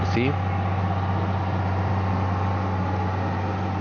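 A steady, even hum under the race commentary, with a short bit of the commentator's voice at the very start.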